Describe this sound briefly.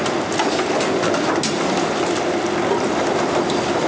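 Power Soak pot and pan washer running: its jets churn the soapy wash water in a loud, steady rush over a steady hum.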